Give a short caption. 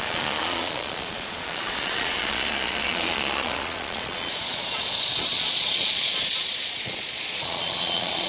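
Storm waves breaking against a seawall and concrete breakwater blocks in a continuous wash of surf. City traffic runs underneath, with car horns sounding.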